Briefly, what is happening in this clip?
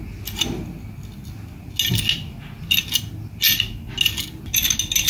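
Self-adjusting steel pipe wrench worked by hand, its jaw mechanism clicking metal on metal. A few scattered clicks come first.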